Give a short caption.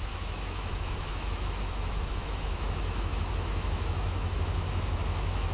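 Heavy rain pouring down in a steady hiss, with wind buffeting the microphone. Under it runs a low, steady rumble from the smoking WDP-4 diesel locomotive's engine running.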